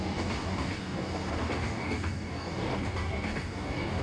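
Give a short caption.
A long container freight train rolls past close by: a steady rumble, with wheels clacking rhythmically over the rail joints.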